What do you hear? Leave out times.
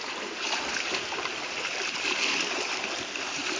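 Seawater trickling and gurgling over rocks in a steady wash.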